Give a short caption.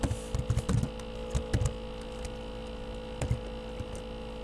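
Computer keyboard keys clicking in scattered short clusters as an equation is typed, over a steady electrical mains hum.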